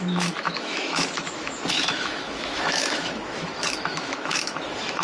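A hand tool driving in the Loctited mounting screws of a new motorcycle alternator stator: a run of short, sharp clicking strokes, about one a second.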